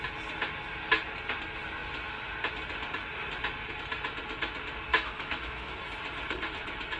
Lisboa, RadiaLX radio festival - fragment #2
same on the balcony
Lisbon, Portugal, 1 July